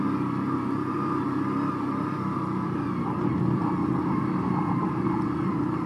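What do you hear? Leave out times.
The single-cylinder engine of a 160cc twin-exhaust pit bike running at a fairly steady speed while being ridden along a rough grass track.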